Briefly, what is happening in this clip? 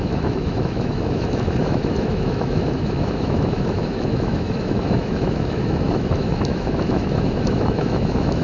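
Wind buffeting a bicycle-mounted camera's microphone, with road-bike tyres rolling on asphalt.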